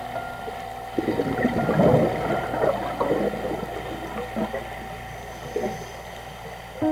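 Scuba divers' exhaled bubbles gurgling and crackling underwater. A dense burst of bubbling starts about half a second in and fades over a few seconds, and another sudden burst comes near the end.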